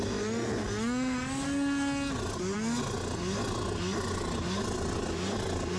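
Snowmobile engine revving under throttle: its pitch climbs about a second in, holds high for about a second, then drops sharply and rises again in short bursts about twice a second as the throttle is worked, over a steady rushing noise.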